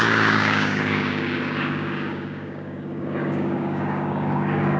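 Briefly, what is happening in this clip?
Supermarine Spitfire's V12 piston engine in a close, low fly-past.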